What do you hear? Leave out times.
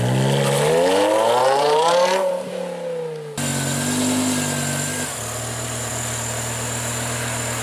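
Supercar engines accelerating and running past in a string of clips, with abrupt cuts between them. The engine pitch climbs and drops repeatedly as they rev.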